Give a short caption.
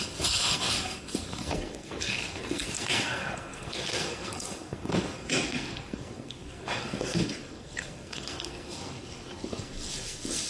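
A person chewing and smacking lips on a mouthful of lamb, potatoes and cabbage, close to the microphone.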